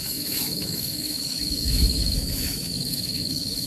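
Insects chirring steadily in a high, even band, with a brief low rumble about two seconds in.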